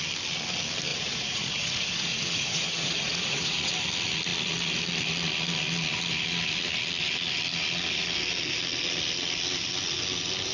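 N scale model train of Santa Fe F-unit diesels rolling on Kato Unitrack: a steady rushing of wheels on the rails over a low electric motor hum. It grows louder as the locomotives come past about halfway in, then carries on as the boxcars roll by.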